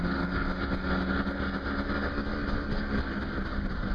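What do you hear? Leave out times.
An engine running continuously.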